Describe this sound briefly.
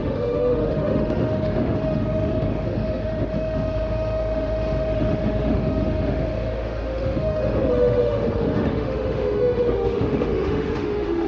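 Ride inside a moving vehicle.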